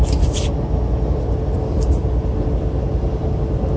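Handling noise from working on an opened alternator: a thump with a short rattle of clicks at the start and a couple of light clicks about two seconds in, over a steady low hum.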